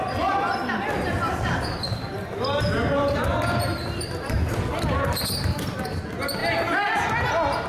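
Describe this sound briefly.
Live basketball game in a gym: a basketball bouncing on the hardwood floor amid the shouting voices of players and spectators.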